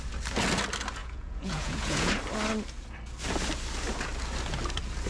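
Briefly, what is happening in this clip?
Black plastic garbage bags and plastic takeaway containers rustling and crackling in repeated bursts as gloved hands shift them around.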